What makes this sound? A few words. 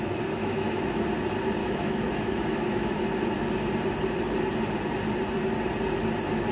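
switch fan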